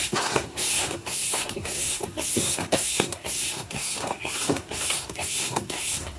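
Benefit Porefessional Super Setter setting spray pump-mist bottle sprayed over and over at the face, a quick run of short hissing spritzes at about two a second.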